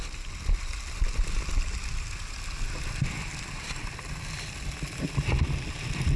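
Splashing from a mass of fish thrashing in a net hauled up to the surface, a rain-like patter, with irregular low thumps and knocks.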